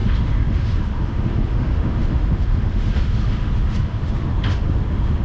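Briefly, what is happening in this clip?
Wind buffeting the microphone on an open boat deck, a steady low rumble, with a few faint sharp clicks.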